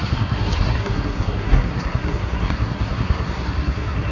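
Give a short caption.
Wind buffeting the camera microphone: a steady, fluttering low rumble with a few faint ticks.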